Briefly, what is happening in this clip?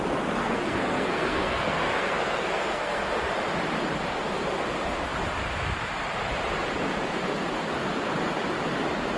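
Mountain stream rushing steadily over rocks, an even hiss, with a few light knocks of footsteps on the wooden planks of a suspension footbridge.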